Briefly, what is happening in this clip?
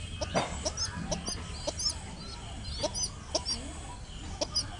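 Two pigeon squabs on the ground: scattered sharp taps and brief wing flutters, with faint high chirping throughout.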